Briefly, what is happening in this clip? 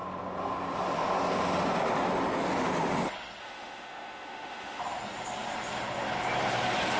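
Passing trains rushing by at speed on an electrified main line.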